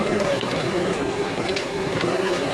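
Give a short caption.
Neway valve seat cutter turned by hand in a cylinder head, its blades scraping around the valve seat.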